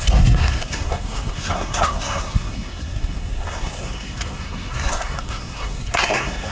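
Shallow water splashing and sloshing as feet wade through a flooded rice paddy, loudest in the first second, with a sharper splash near the end.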